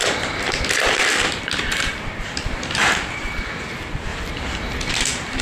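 A few soft swishes of a flat makeup brush spreading a thick face pack over the skin, heard over steady low background noise.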